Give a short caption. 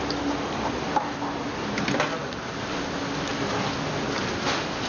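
Battered food deep-frying in a large pot of hot oil: a steady, dense crackling sizzle.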